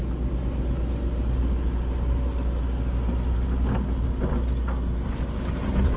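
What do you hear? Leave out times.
Hitachi Zaxis 135US excavator's diesel engine running steadily, with scattered clunks and scrapes as the machine works through woody landslide debris.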